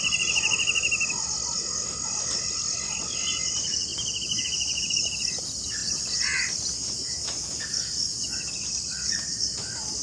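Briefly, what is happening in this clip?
A steady, high-pitched insect chorus, like crickets.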